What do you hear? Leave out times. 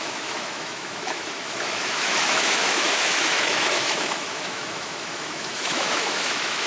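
Small sea waves breaking and washing onto the shore.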